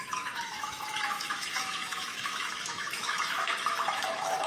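Water poured in a steady stream into an empty kadhai (wok-like cooking pan), splashing on the pan's bottom, with a faint tone that slowly drops in pitch; the pouring stops near the end.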